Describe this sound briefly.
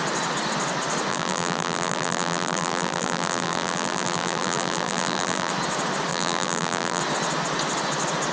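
Steady rush of flowing river water, with a high, fast-pulsing insect chorus over it.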